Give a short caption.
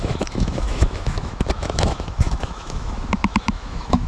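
Footsteps on a pebble and shingle riverbank, a quick run of irregular steps over loose stones.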